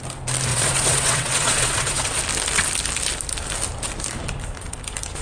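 Paper Subway sandwich wrappers being crumpled and folded up by hand: a dense crinkling that starts about half a second in and eases off near the end.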